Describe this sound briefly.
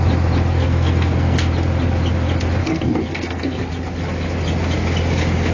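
Red Rhino 5000 mobile concrete crusher running steadily on its diesel engine, with a strong low hum.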